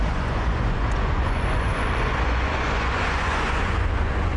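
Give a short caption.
City street traffic: a steady rumble of road vehicles with several cars passing one after another.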